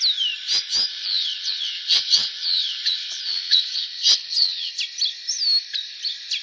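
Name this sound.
songbird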